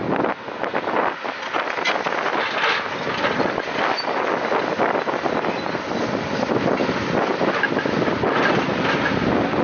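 JCB tracked excavator's diesel engine running under load as it swings and lowers its boom, with scattered clanks and knocks, and wind buffeting the microphone.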